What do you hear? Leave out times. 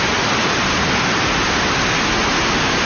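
Loud, steady hiss of even noise, unchanging throughout, with no other sound in it.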